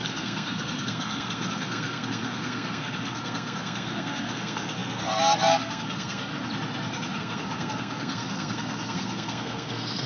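Two short blasts of a miniature steam locomotive's whistle, close together a little past halfway, over a steady low background rumble.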